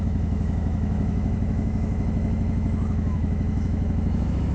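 Harley-Davidson V-twin motorcycle engine idling steadily close to the microphone, with an even pulse.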